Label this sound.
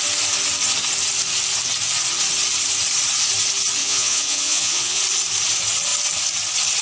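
frying food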